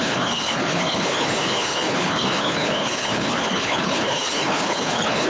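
Tractor and hay-working machinery running with a steady mechanical clatter and faint high squeaks.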